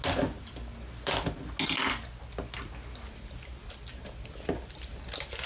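Scattered sharp clicks and crackles of a plastic wrapper being snipped with scissors and picked off a plastic toy capsule, with a small cluster about one and a half seconds in and more near the end.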